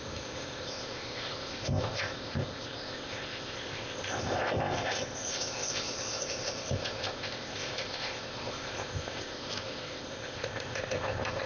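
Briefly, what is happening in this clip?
Scattered knocks, clicks and clatter of the tray-top camper's metal doors, panels and latches being handled, sped up to double speed.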